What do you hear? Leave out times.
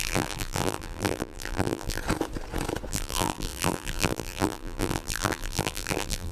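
Close-miked crunching and chewing of freezer frost, a dense run of crackly bites with a spoon scraping through the frost.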